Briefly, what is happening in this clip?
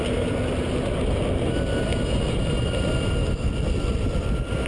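EZGO RXV golf cart driving along a paved cart path, heard from a camera mounted low on its side. A thin drive whine slides up and down in pitch with the cart's speed, over heavy wind rumble on the microphone.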